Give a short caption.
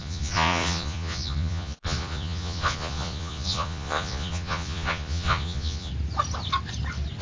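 Domestic chickens clucking on and off in short scattered calls.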